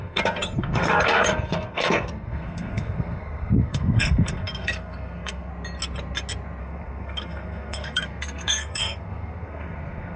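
Metal clinks and scrapes of a wrench and hand tools against the planetary gears and housing of an excavator swing reduction gear, in scattered bursts, busiest in the first two seconds and again near nine seconds in. A low steady hum runs underneath.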